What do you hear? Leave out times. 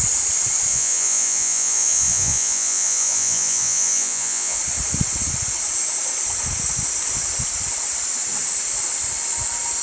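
Evening outdoor ambience: a steady high-pitched chorus of insects over a faint wash of running water.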